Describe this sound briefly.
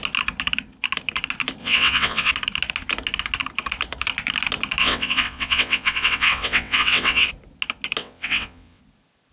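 Typing on a stock KBD67 Lite R3 mechanical keyboard with lubed NK Cream switches and lubed Durock screw-in stabilizers: a fast, clacky run of key presses, pausing briefly a few times.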